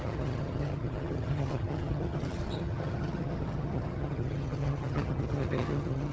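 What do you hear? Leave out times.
Container wagons of a freight train rolling past close by.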